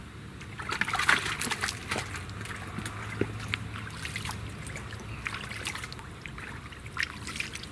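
Hands dipping and splashing in shallow lake water at the shore's edge, with water trickling and dripping, in two bursts: about half a second in and again near the end.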